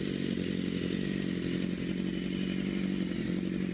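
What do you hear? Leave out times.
BMW S1000RR inline-four engine idling steadily through an Akrapovič Shorty full exhaust system. Two short sharp sounds.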